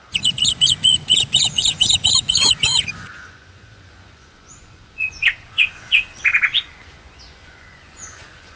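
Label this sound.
bird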